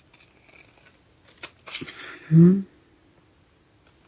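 Scissors snipping through a sheet to cut out a rubber stamp: a few faint cuts and paper crinkles, with one sharper snip about one and a half seconds in.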